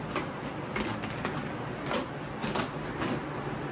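Printed cardboard sleeve being slid off a clear plastic cold-cuts container: rustling and scraping of card against plastic, with repeated short plastic clicks and knocks about every half second.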